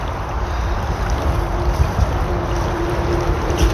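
Shallow river water rushing and lapping around people sitting in it, with wind buffeting the microphone in a low, gusty rumble.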